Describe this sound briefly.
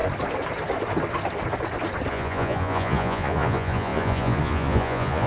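Water rushing and lapping along the hull of a small wooden sailing dinghy under way under sail: a steady rush with many small splashes.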